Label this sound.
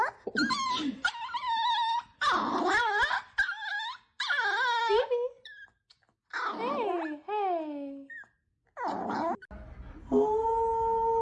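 dog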